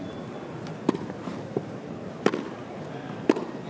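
Tennis ball struck back and forth with rackets in a rally on a grass court: three sharp hits about a second apart, with a fainter tap between the first two.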